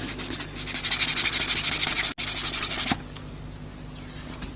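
Canvas cloth rubbed quickly back and forth along the dampened edge of a strip of vegetable-tanned leather, burnishing it: the heat and friction smooth and close up the edge fibres. The quick, even strokes stop about three seconds in.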